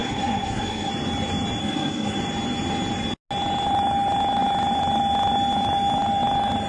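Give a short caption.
Jet aircraft turbine running: a steady rushing noise with a constant high whine.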